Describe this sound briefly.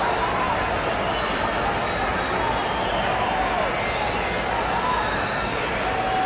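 Football stadium crowd: a steady din of many voices talking and calling at once, with single shouts rising faintly out of it now and then.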